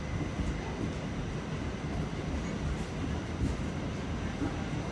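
R46 subway car running at speed, heard from inside the car: a steady rumble of wheels on rails and motors, with one sharp knock about three and a half seconds in.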